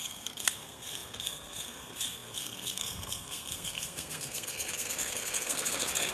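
Small live-steam garden-railway locomotive chuffing in a fast, even beat, getting louder as it draws close near the end.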